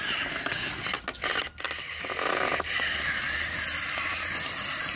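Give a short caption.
Electric motor and geared drivetrain of a remote-controlled monster truck whirring as it drives.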